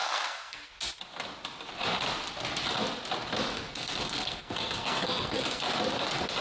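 Fish tape rattling and scraping as it is pulled off its plastic reel and pushed into a wall pipe: a dense, uneven run of clicks, taps and rubbing.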